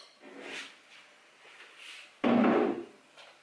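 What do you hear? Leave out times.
Kitchen handling sounds.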